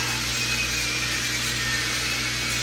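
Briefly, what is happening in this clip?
Several battery-powered K'NEX amusement ride motors running together with a steady whirring hum.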